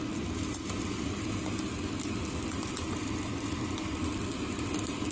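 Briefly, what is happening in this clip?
Imitation crab sticks sizzling in a frying pan: a steady hiss dotted with sharp crackles.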